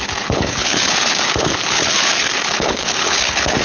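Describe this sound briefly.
Small fireworks firing one after another.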